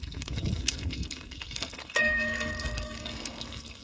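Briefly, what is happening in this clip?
Wood fire crackling with food sizzling in an iron pan.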